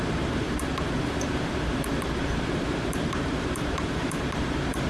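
Small push buttons on a frequency counter module clicking as they are pressed repeatedly to step through the digits of the IF offset setting. The clicks are sharp and short, often in pairs of press and release, about a dozen in all, over a low steady hum.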